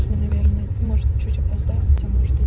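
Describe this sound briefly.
Steady low rumble of a moving coach bus heard from inside the cabin.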